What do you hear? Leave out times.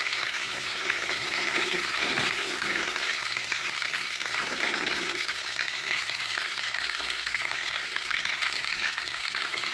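Breaded chicken pieces deep-frying in hot oil in a pan, a steady, dense sizzle and crackle.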